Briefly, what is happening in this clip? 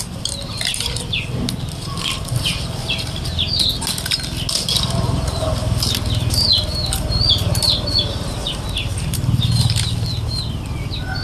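Rattan strands clicking and rustling as they are woven by hand into a basket.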